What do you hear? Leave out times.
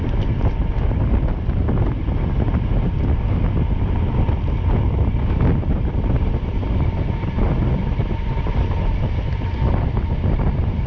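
Steady, loud rumble of a vehicle under way, with a faint steady whine and irregular gusts of noise over it.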